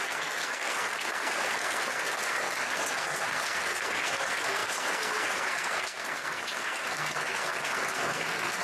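Large crowd applauding, many hands clapping steadily, thinning for a moment about six seconds in.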